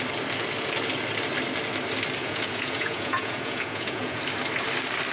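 Fresh sand ginger frying in hot lard and oil in a wok: a steady sizzle with small crackles as the aromatic is fried to release its fragrance, on its way to turning lightly golden.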